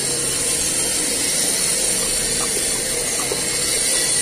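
Steady background hiss with an even high-pitched band running through it, and faint soft chewing sounds from people eating fried chicken.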